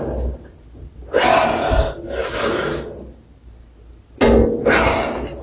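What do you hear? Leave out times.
Hard breaths in time with cable tricep pushdown reps on a Marcy MWM-990 home gym.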